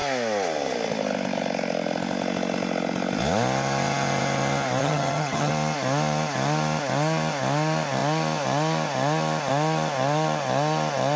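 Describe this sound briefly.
Stihl MS 382 two-stroke chainsaw ripping lengthwise along a log, its engine note wavering up and down in a quick, even rhythm as the saw is worked through the cut.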